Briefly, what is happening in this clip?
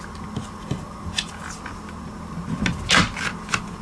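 Plastic snap-fit clips of a tablet's back cover clicking and snapping loose as it is pried open with a plastic opening pick: irregular sharp clicks, in flurries with quieter pauses between.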